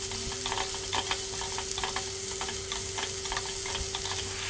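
Sliced mushrooms, bell peppers and carrots sizzling in hot oil in a frying pan while a wooden spatula stirs them, with frequent light knocks and scrapes of the spatula against the pan over a steady hiss. A faint steady hum sits underneath.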